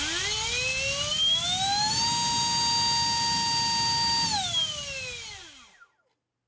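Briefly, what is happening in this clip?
60 mm electric ducted fan driven by a GoolRC 2850 4450 kV inrunner motor, throttled up to full power.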